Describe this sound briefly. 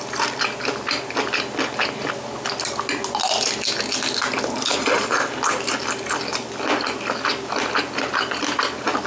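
Close-miked mukbang eating: biting and chewing sausage, meatballs and fettuccine in rosé sauce, with many small wet mouth clicks all the way through.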